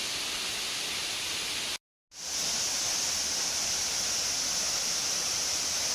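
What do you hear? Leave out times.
The Kabaragoi waterfall, a 23 m fall over rock, rushes steadily as a constant hiss of falling water.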